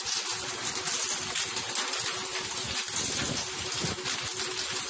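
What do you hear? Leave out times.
Boat engine running steadily with an even hum, over a hiss of water and wind, with irregular sharp knocks scattered throughout.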